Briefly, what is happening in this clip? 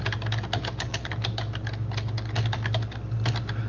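Computer keyboard typing.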